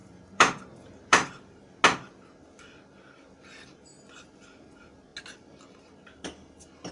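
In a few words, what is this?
knocking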